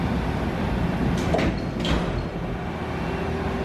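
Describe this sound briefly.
Steady hum of running machinery with a constant tone.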